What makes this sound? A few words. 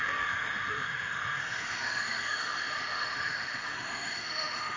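motorcycle engine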